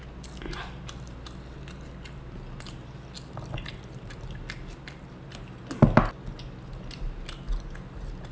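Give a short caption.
Close-miked chewing and biting of roti and rajma with rice, with small wet mouth clicks throughout over a low steady hum.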